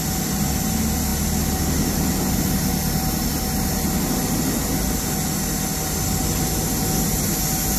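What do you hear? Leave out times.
Heliner CNC router running with its axes moving and the spindle off: a steady low hum and hiss with a faint steady tone, barely louder than the workshop's background noise.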